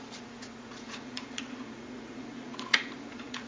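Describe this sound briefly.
Stiff card-stock paper petals rustling and crinkling as they are handled and shaped, with scattered light clicks and taps.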